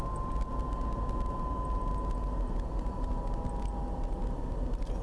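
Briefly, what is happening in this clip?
Car driving at road speed, heard from inside the cabin: a steady low rumble of engine and tyre noise.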